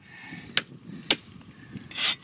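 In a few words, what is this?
machete and saw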